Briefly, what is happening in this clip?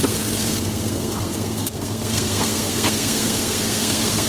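A steady low machine hum, with a few light metallic clicks from engine parts being handled.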